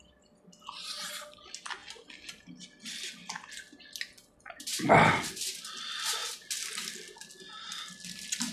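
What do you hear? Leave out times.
Close-up eating sounds of a person chewing chicken curry and puri: a dense run of wet smacks, squelches and mouth clicks.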